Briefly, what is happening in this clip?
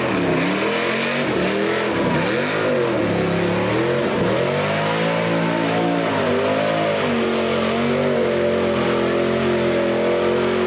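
Lifted Chevy mud trucks on oversized tires running wide open through deep mud, engines loud and revving hard.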